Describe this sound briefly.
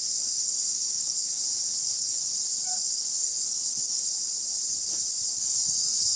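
Steady high-pitched drone of insects.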